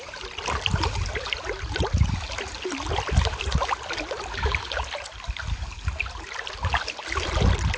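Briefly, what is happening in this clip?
Shallow river water trickling and gurgling steadily.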